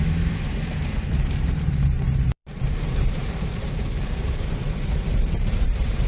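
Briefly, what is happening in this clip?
Steady low engine and road rumble heard from inside a car driving in the rain.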